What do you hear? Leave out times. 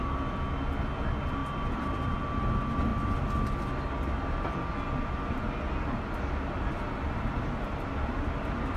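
JR Shikoku 8000 series electric train running, heard from on board: a steady rumble from the wheels and running gear. Over it sits a faint whine that slowly rises in pitch, from its Toshiba GTO inverter drive.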